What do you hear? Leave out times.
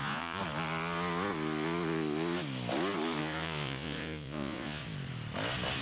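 Yamaha YZ450F motocross bike's 450cc single-cylinder four-stroke engine being ridden hard, its pitch climbing and dropping again and again as the throttle opens and closes.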